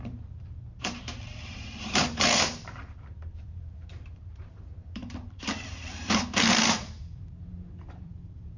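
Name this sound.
impact driver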